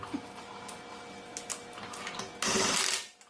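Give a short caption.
Metal clicks and clinks of lug nuts being put on a car wheel hub by hand.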